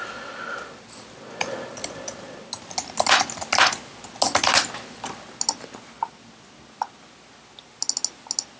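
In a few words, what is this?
keyboard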